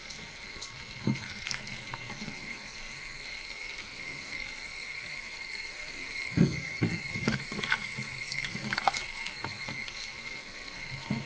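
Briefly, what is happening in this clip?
Raw green mangoes being washed by hand in a bowl of water: sloshing and splashing, with several sharper splashes and knocks of fruit against the bowl. A steady high-pitched whine runs underneath.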